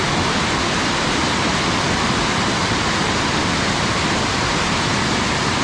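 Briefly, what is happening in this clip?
Waterfall cascading over rocks.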